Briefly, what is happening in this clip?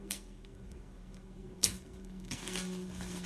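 Plastic packaging being handled.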